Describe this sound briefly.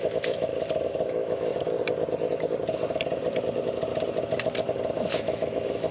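An engine running steadily at constant speed, with a fine rapid flutter and no change in pitch.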